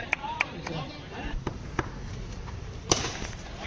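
Cricket bat striking a tennis ball: one sharp crack about three seconds in, the loudest sound, after a few fainter knocks.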